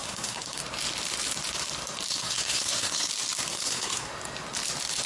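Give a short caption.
Plastic instant-noodle seasoning sachets crinkling and tearing as they are handled and squeezed out, in irregular bursts of rustling.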